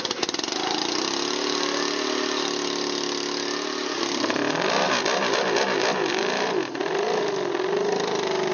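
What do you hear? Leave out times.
Ducati Desmosedici MotoGP V4 race bike engines running while warming up, held at a steady fast idle and blipped in repeated quick revs, with short drops in level between the blips.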